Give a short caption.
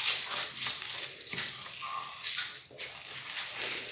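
Soft, quiet scraping and squishing of sticky date paste being scraped off a plate into a plastic bowl with a spoon and pressed by hand.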